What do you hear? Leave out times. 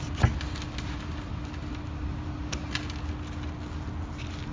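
A small blade cutting and tearing open a felt fabric plant pouch around a root ball, heard as faint scrapes and scattered clicks.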